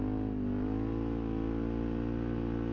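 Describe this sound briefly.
ATV engine running while riding, its revs rising and falling several times, over a steady low rumble.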